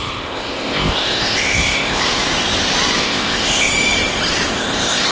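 Several 1/10-scale electric RC drift cars running on a smooth concrete floor: their motors whine in short, overlapping rising and falling glides as the throttles are worked, over a steady hiss.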